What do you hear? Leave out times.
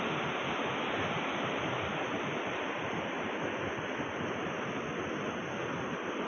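Floodwater rushing through a dam's causeway and sluices, a steady noise of flowing water.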